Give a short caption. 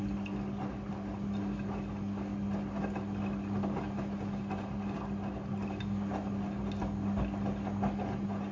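Midea front-loading washing machine in its rinse cycle: a steady motor hum as the drum turns, with wet laundry tumbling and sloshing in the rinse water.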